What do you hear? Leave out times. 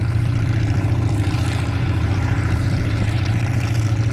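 Lifted Chevy mud truck's engine running steadily at low revs as it crawls through muddy water.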